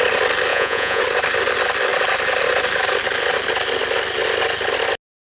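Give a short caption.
Battery-powered Tomy Plarail toy train running on plastic track.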